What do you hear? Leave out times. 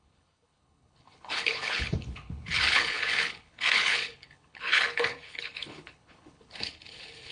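Metal hand tools clanking and scraping against a bare engine being worked loose, in a run of short irregular bursts.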